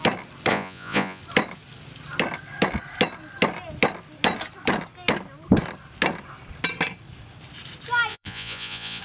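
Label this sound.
cleaver chopping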